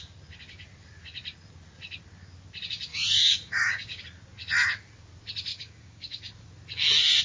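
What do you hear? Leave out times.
Birds calling outdoors.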